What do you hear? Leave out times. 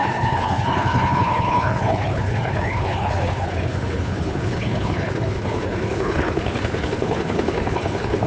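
A crowd cheering and shouting, many voices calling at once.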